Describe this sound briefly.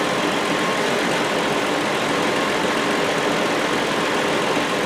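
A 2007 Hyundai Sonata's 3.3-litre V6 idling steadily with the A/C switched on, heard under the open hood.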